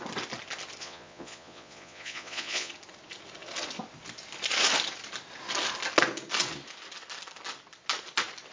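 Plastic model-kit parts and their bag being handled: crinkling and rustling plastic with light clicks, one louder rustle about four and a half seconds in.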